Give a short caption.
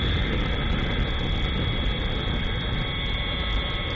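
Zip-line trolley pulleys running fast along the steel cable: a steady whine over heavy wind rush on the microphone.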